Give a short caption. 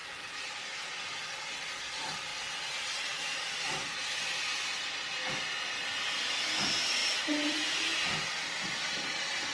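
Steam locomotive letting steam out of its open cylinder drain cocks at wheel level.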